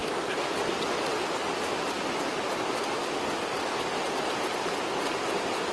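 Steady rush of a small waterfall and stream pouring over rocks.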